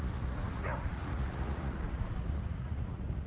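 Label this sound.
surf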